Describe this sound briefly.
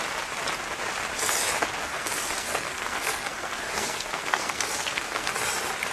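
Steady rain falling, a dense even hiss.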